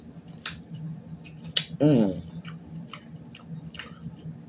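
Irregular small clicks and wet smacks of someone eating green-lipped mussels by hand: mussel shells handled and chewing mouth sounds. About two seconds in comes a brief voiced hum from the eater, falling in pitch.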